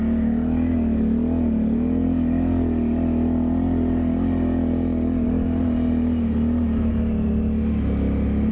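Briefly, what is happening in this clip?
Can-Am Outlander ATV's V-twin engine running as the quad rides along a trail.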